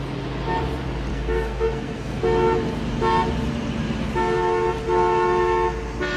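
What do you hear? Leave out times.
Car horns honking over a low traffic rumble.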